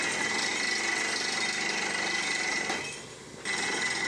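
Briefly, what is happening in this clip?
Borewell drilling rig drilling through rock with a down-the-hole air hammer, compressed air blasting dust out of the borehole.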